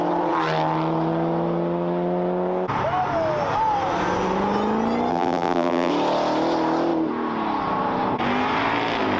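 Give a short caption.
Cars accelerating hard away one after another, their engines climbing in pitch and dropping back at each upshift, several times over.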